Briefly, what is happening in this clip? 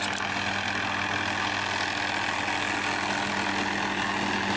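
Police helicopter's engine and rotor, a steady drone growing slightly louder as it approaches and settles to land.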